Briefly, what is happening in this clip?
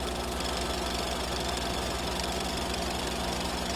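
A steady mechanical running noise with a constant hum under it, unchanged throughout; no voices.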